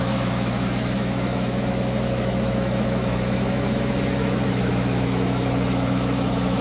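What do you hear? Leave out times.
Heavy diesel engine of a backhoe loader or tractor running steadily at an even speed.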